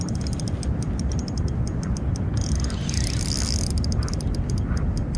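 Shimano Stradic spinning reel clicking irregularly, several sharp ticks a second with a denser hissing stretch about halfway, while a hooked speckled trout is played. A low steady rumble runs underneath.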